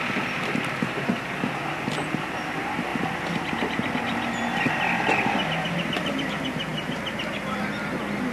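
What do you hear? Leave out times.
Fishing-harbour ambience.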